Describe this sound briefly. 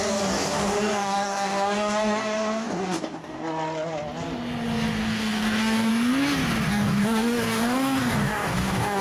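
Rally car engines at full stage pace.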